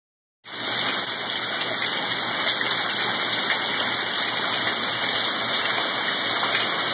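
Water pouring down from a flooded ceiling and splashing onto the floor and stored equipment, a steady hissing spray like heavy rain. It starts less than a second in.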